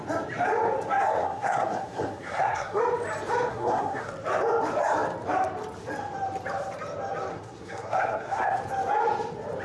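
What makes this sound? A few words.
dog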